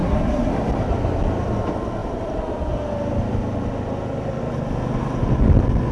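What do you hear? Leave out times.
A Suzuki DL650 V-Strom's V-twin engine running under way, with wind and road rush on the microphone.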